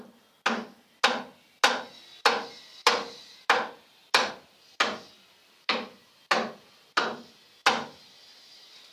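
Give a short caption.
Wooden panel-board box being knocked into a recess in a brick wall.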